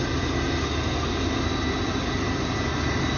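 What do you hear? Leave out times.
Freight train rolling past: a steady, loud rumble of wheels and cars on the rails.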